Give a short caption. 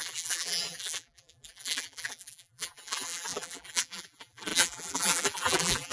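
A 2014 Topps Football trading-card pack's shiny foil wrapper being torn open and crinkled by hand, in repeated bursts of tearing and crinkling.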